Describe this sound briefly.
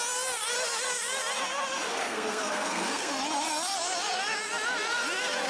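Several 1/8-scale nitro off-road RC buggies' small two-stroke glow engines revving hard as they race, their high-pitched whines rising and falling and weaving over one another.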